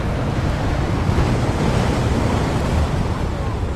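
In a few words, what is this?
ocean waves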